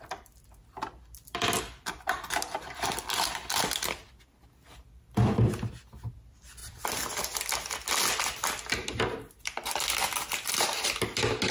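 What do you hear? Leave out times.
Small plastic clicks and rattles as a little key works the compartment door of a plastic doll case.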